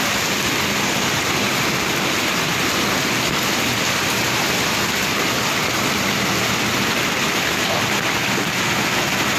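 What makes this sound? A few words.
rain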